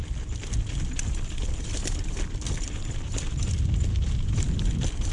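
Mountain bike clattering and rattling over loose stones on a rocky downhill trail, with many small knocks and a heavy wind rumble on the microphone.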